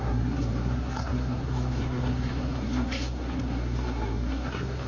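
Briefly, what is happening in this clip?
Bulldozer's diesel engine running as it pushes soil, its low note shifting a couple of times, with scattered sharp clanks.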